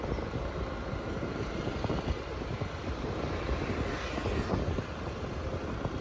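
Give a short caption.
Steady vehicle noise heard from a vehicle moving along a street: a constant rumbling mix of engine and road noise.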